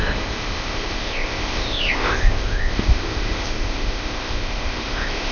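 Steady rushing wind noise on the microphone, with a fluctuating low rumble. A few short bird chirps that slide down and then up in pitch come about two seconds in.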